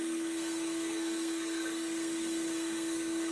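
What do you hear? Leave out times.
A small electric motor running at a constant speed: a steady high hum over an even hiss, with no change in speed or load.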